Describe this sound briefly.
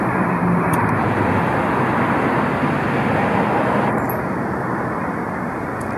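Steady road traffic noise.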